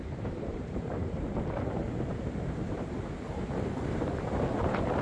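Strong, gusting storm wind of around 40 to 45 mph blowing hard across the microphone, swelling into a stronger gust about four and a half seconds in.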